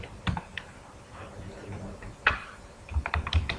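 Typing on a computer keyboard: quick runs of keystroke clicks, with one louder keystroke about halfway through and a faster run near the end, as a compile command is typed into a command prompt.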